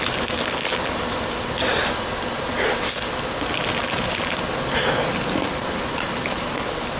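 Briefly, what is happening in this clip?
Close-up eating of fried chicken: crunchy bites and chewing, with the crinkle of disposable plastic gloves as the pieces are torn apart, over a faint steady hum.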